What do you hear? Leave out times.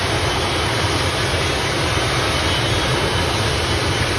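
Turboprop engines of an ATR regional airliner running on the ground at low power, a steady, unbroken propeller and turbine noise.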